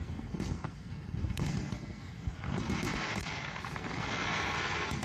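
Fireworks display: several sharp bangs of shells bursting in the first two seconds over a low rumble. Then a dense crackling from glittering crackle-star effects sets in about three seconds in and lasts almost to the end.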